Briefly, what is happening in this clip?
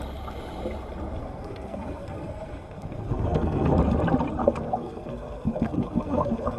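Scuba diver breathing through a regulator underwater.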